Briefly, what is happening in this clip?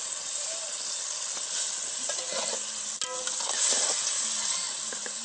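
Okra soup simmering faintly in a metal pot over a wood fire, a steady low hiss and sizzle. A metal ladle stirs it and knocks sharply against the pot a few times.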